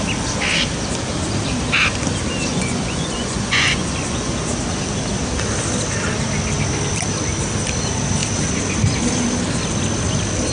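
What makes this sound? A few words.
duck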